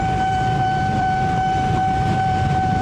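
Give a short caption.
Level-crossing warning siren sounding one loud, unbroken steady tone, signalling an approaching train, over the low rumble of motorcycle traffic waiting at the barrier.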